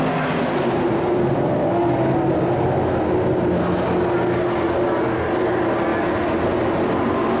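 Race truck engines running hard as several trucks lap a dirt track, a steady, loud drone of overlapping engine notes that rise and fall slightly.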